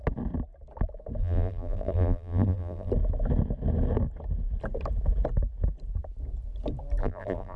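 Water sloshing in a tub of live groupers, heard muffled through a submerged microphone, with a heavy low rumble and many sharp knocks and bumps throughout.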